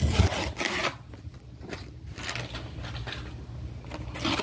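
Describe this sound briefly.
A die-cast toy car's plastic blister pack and cardboard backing card being torn open by hand.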